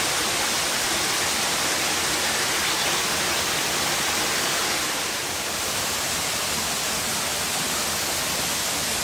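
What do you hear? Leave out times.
Steady rushing of the Aosasa Kannon waterfall, a 22 m branching fall.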